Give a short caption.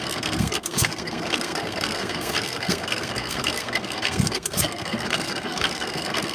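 Horizontal Armstrong Quam hit-and-miss gas engine running.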